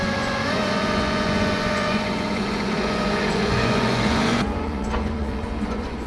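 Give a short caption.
Compact wheeled loader's engine running steadily under load.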